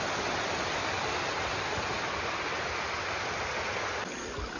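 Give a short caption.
Running water of a stream, a steady loud rushing hiss.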